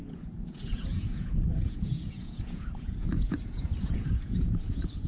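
Wind noise on the microphone over open water, with several high, wavering bird chirps from a little past halfway, and a few soft knocks among them.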